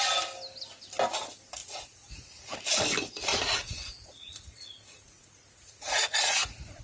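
Metal ladle scraping and clinking against a metal cooking pot and a steel plate as cooked chicken rice is scooped out and dropped onto the plate. It comes as a handful of short scrapes and knocks with gaps between them.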